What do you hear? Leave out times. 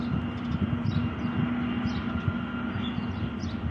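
Freight train rolling in the distance, a low steady hum.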